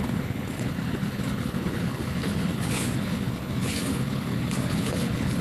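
Handling noise from a wooden box being turned over on a cloth-covered surface: a few short scuffs and rustles, about one every second, over a steady low hum.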